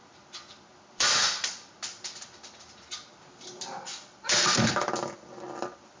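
Two shots from a Sig Sauer M17 CO2 air pistol, each a sharp pop as the BB or pellet strikes a phone's glass screen: one about a second in and another about three seconds later. The second, loudest shot knocks the phone over, and it clatters down in a run of small knocks.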